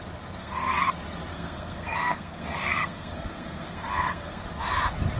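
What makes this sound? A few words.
bear cub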